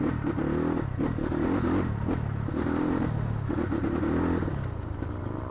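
Engine of a moving road vehicle running under way, its pitch wavering up and down, with rattling over a rough road.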